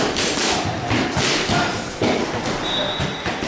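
Boxing gloves landing on focus mitts in a rapid, irregular run of punches, each a sharp smack. A short high-pitched squeak sounds once, about two and a half seconds in.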